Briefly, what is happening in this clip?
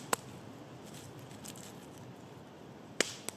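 Garlic cloves being broken from the bulb and peeled by hand on a wooden board: irregular sharp cracks and clicks with papery skin crackle, at uneven intervals.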